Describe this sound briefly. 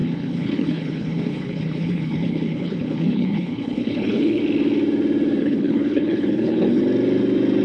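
Can-Am 800R ATV's V-twin engine running under way, heard from the rider's seat, its pitch rising and falling with the throttle.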